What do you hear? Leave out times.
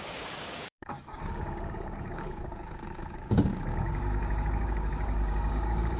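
A few duck quacks.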